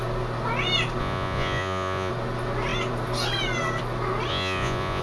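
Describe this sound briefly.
Young kittens mewing.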